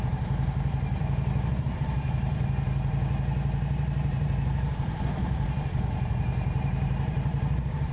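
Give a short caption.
Harley-Davidson Road King's V-twin engine running steadily with a low, even rumble.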